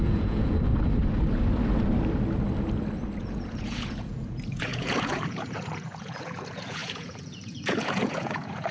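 Canoe paddle strokes splashing in the water, several separate strokes in the second half, after a low rumble that fades away over the first few seconds.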